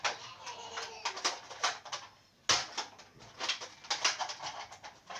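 Nerf Spectre toy dart pistol being primed and fired several times in a row: a string of sharp plastic clicks and snaps, a few a second with short pauses, the loudest a little under two and a half seconds in.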